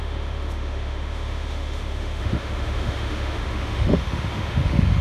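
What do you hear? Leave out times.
Concrete mixer truck's diesel engine running steadily, with a faint steady whine, while its drum turns and pours concrete down the chute.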